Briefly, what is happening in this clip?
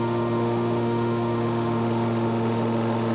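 Engine and propeller of a 1948 Ryan Navion light aircraft, a steady, even drone heard from inside the cabin in flight.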